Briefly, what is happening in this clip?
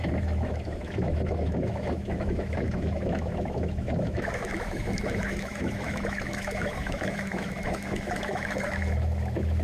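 Water splashing and lapping against the hull of an inflatable dinghy moving under an electric trolling motor, over a steady low motor hum.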